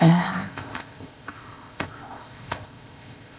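A few faint, sticky clicks and soft rubbing of hands working a thick, lotion-like hair product between the palms and into the hair.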